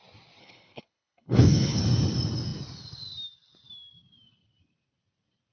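A long, breathy exhale into a close microphone, starting about one and a half seconds in and fading away over about two seconds, with a thin whistle falling in pitch through it.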